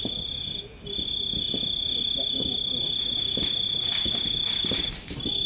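A night insect trilling on one steady high note, breaking off briefly about half a second in and again near the end, over the crackle and pops of a wood campfire.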